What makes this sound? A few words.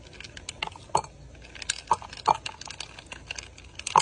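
ice cubes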